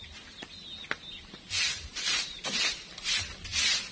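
A broom sweeping dry, packed dirt ground. Short scraping swishes come about two a second, starting a little before halfway through.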